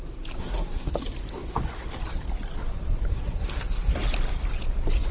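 Wind rumbling on the microphone and water lapping against the side of the boat, with several short splashes from a small hooked fish thrashing at the surface.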